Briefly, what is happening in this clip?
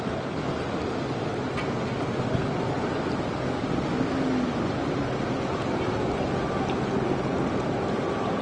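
Steady rushing of fast-flowing floodwater from the swollen river, with a faint low hum underneath.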